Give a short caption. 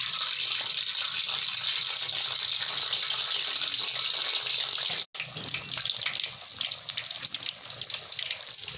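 Cooking oil poured in a thin stream into a steel karahi.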